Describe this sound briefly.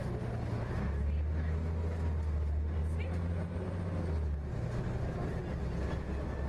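Scania OmniCity single-deck bus heard from inside the passenger cabin while under way: a deep, continuous engine drone that shifts in pitch and strength several times as the bus drives along.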